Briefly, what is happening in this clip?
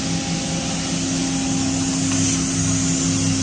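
Roku-Roku Sanyo HC-658 vertical machining center running under power.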